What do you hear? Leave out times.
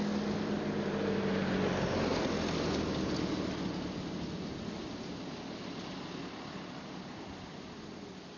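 A car drives past close by.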